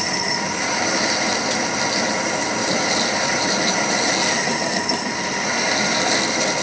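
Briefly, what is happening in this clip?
Hendey metal lathe running under power with a steady mechanical whir and several steady whine tones while a twist drill in the tailstock bores into the spinning workpiece.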